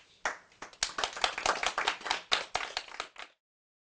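Small audience applauding, the clapping starting about half a second in and cut off abruptly near the end.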